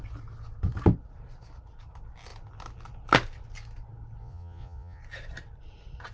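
Light handling noise of product packaging: scattered soft clicks and rustles, with one sharper click about three seconds in.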